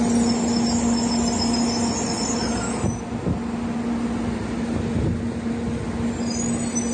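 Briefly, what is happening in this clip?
N700A-series Shinkansen train moving slowly along the platform track, with a steady low hum and several high whining tones.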